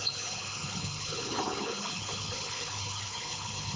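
Steady hissing noise of running packaging machinery, with a single sharp click about a quarter second in.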